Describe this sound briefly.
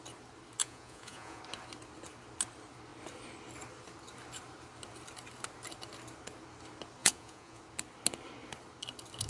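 Steel watchmaker's tweezers clicking and tapping on small brass wheels and the metal main plate of a wristwatch movement as the wheels are set in place.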